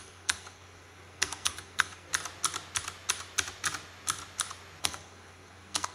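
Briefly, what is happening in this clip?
Keys of a Vortex Race 3 mechanical keyboard being pressed.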